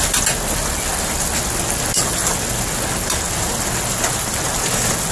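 Vegetables sizzling softly in a wok of pinakbet, with a few short clicks of a cooking utensil against the pan as it is stirred, the loudest about two seconds in.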